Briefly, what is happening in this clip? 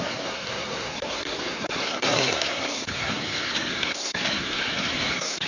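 Battery-powered TrackMaster Thomas toy train's small motor and gears whirring as it runs along plastic track.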